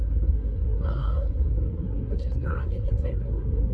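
Steady low rumble of a moving car, road and engine noise heard inside the cabin, with two brief vocal sounds about a second in and near three seconds.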